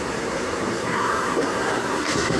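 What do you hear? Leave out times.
Steady rush of a shallow river flowing over a small weir.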